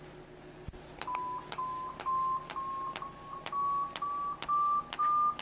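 Pro Adjuster chiropractic instrument taking a pre-treatment reading along the thoracic spine: a short beep at the start, then, from about a second in, light mechanical taps about twice a second, each followed by a short beep that steps a little higher in pitch with every tap.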